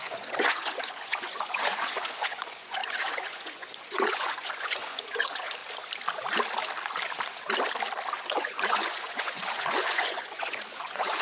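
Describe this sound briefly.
Kayak paddling on calm water.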